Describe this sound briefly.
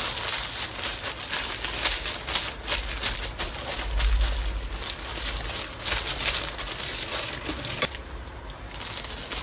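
Kitchen handling sounds of making cucumber kimbap: a spoon scraping rice onto a nori sheet, and disposable plastic gloves crinkling as the roll is shaped and rolled.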